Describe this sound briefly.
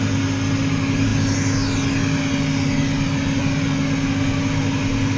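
WYZE robot vacuum running, heard up close from on top of its lidar unit.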